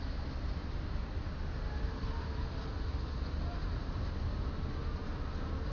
Berlin, Plänterwald, Spree - cement factory at night
place revisited on World Listening Day, industrial sounds travelling across the river. The cement factory is busy all night and day.
(Sony PCM D50, DPA4060)